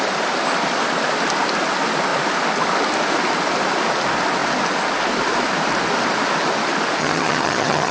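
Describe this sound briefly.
River water running over rocks.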